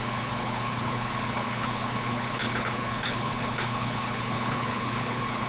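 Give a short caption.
Steady hum and hiss of a glassworking torch and workshop ventilation running.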